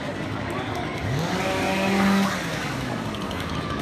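A motor revving: its pitch rises sharply about a second in and holds high for about a second, along with a burst of hissing near the middle.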